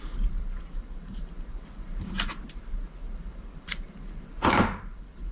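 Small clicks and taps of fly-tying tools and thread handled at the vise as the thread is knotted off, with one louder brief rustle about four and a half seconds in, over a low steady hum.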